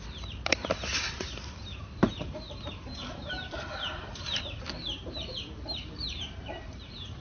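Birds chirping in the background: a long run of short, high, falling calls, several a second. A few light clicks and a sharper knock come about two seconds in.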